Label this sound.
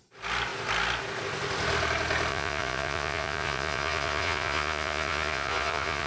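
tractor engine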